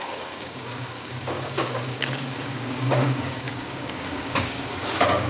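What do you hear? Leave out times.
Chicken masala gravy sizzling and bubbling in an aluminium pot over a high gas flame, with a few sharp pops.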